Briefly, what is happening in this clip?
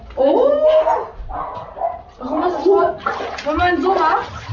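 Voices talking in short bursts, with water moving in an above-ground pool.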